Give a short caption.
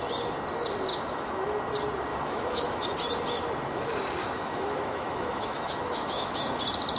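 Garden songbirds singing and chirping.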